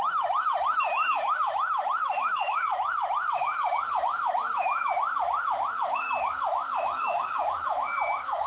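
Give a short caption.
Police pickup truck's siren in rapid yelp mode.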